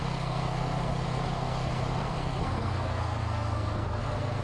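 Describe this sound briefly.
Motorcycle engine running at highway speed, with a steady rumble of wind on the microphone; the engine note drifts gently up and down as the speed changes.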